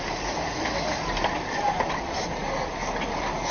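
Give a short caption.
Darjeeling Himalayan Railway narrow-gauge steam locomotive No. 788 running with its train: a steady, dense rattle with scattered clicks from the wheels and running gear.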